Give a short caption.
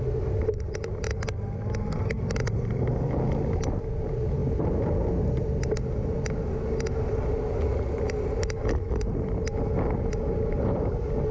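Riding noise from a bicycle moving along a city street.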